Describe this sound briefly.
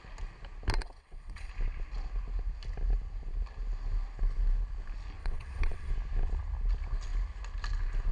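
Wind buffeting the microphone of a camera worn by a skating hockey player, with ice skate blades scraping and carving on the ice.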